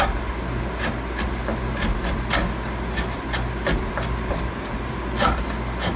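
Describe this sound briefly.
A hand-held carving blade cutting into the wooden heel of a guitar neck during rough shaping: irregular scraping and paring strokes, with several sharp snaps as chips break off.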